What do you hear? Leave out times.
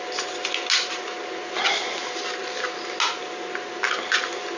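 Scattered plastic clicks and light scrapes as the snap-fit canopy of a DJI FPV drone is prised off by hand, its clip tabs popping loose. A faint steady hum sits underneath.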